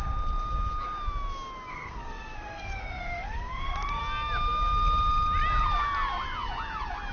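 Police siren wailing: a held tone that slides slowly down and climbs back up, then switches to a fast yelp near the end, over a steady low rumble.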